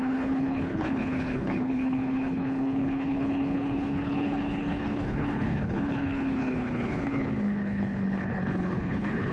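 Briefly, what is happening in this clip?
Shelby Can-Am race car engine at racing speed. Its pitch climbs steadily and drops sharply on several upshifts.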